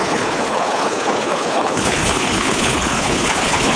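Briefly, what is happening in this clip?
Floodwater rushing through the open gates of a dam spillway: a dense, steady roar of water.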